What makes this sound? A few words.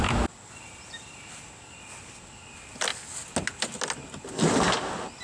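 storage tray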